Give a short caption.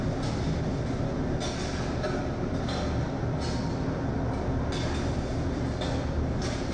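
Sound of a multi-screen video installation filling a gallery.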